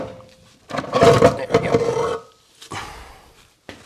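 A part being pulled out of a 6L90E transmission case, dragging and squealing as it catches on the valve-body seals. There is a sharp knock at the start, then a louder scraping squeal of about a second and a half that stops abruptly.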